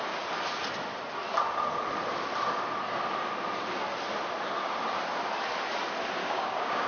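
Bowling alley din: a steady rumble of balls rolling down the lanes and pinsetter machinery running, with pins clattering about a half and one and a half seconds in and a steady high tone from about one and a half to five and a half seconds in.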